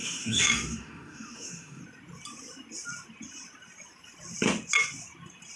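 A metal spoon stirring and scraping crumbly cookie dough in a glass mixing bowl, with sharp clinks of the spoon against the glass about half a second in and twice in quick succession near the end.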